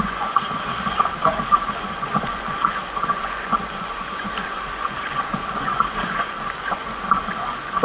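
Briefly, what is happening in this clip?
Water slapping and splashing against the hull of a sailing catamaran under way, in frequent short irregular ticks.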